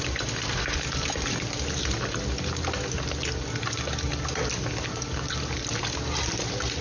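Beef loaf slices sizzling and crackling as they fry in hot oil in a frying pan, with a metal spatula scraping against the pan as the slices are turned. One louder pop comes a little past halfway.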